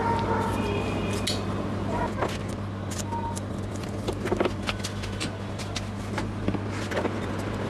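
Electrical tape being pulled and wrapped around a printer's small metal solenoid, with scattered sharp clicks and crackles over a steady low hum.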